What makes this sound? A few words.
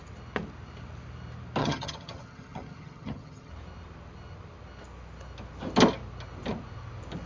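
knocks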